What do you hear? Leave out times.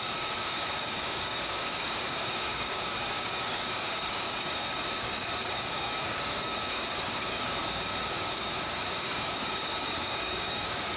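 F-35B Lightning II's jet engine (Pratt & Whitney F135) running with the aircraft stationary: a steady rushing roar carrying a high whine of several held tones.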